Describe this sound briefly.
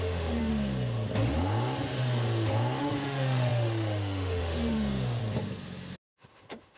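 The 2024 BMW X2 M35i's 2.0-litre twin-turbo four-cylinder, heard at its quad exhaust tips while parked, revved in repeated throttle blips that each rise in pitch and fall back. There are two runs of revving with a steady idle between them, and the later run is in non-sport mode.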